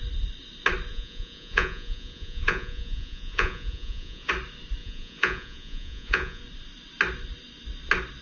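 iOptron GEM28 equatorial mount slewing its declination axis at top speed 9: a steady high motor whine with a sharp clunk repeating evenly about once a second. The clunk comes only on this axis and at high speed, and the owner wonders whether it is causing backlash in the mount.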